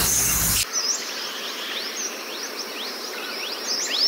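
Classroom room noise that cuts off suddenly under a second in, then faint, quick bird chirps: many short whistled glides, several a second, over near silence.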